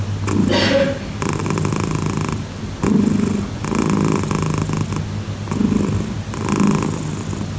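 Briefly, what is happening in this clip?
Long-haired tabby cat purring in its sleep.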